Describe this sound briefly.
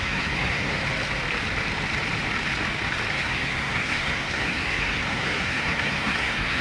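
A chorus of cicadas: a steady, high-pitched hissing drone that holds on without a break.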